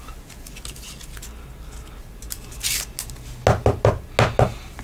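Trading cards being handled over a tabletop: faint rustling, then about three and a half seconds in, five quick sharp taps as cards are knocked and set down on the table.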